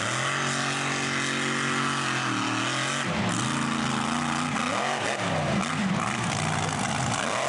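Mega truck engine revving at high throttle while racing. The pitch climbs at the start and holds, drops about two and a half seconds in, then rises and falls repeatedly, climbing again near the end.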